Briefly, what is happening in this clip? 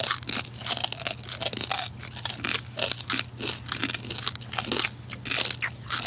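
Close-miked ASMR eating.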